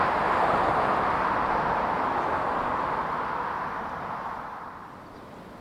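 Road traffic passing: a steady hiss of tyres and engine that slowly fades away over about five seconds.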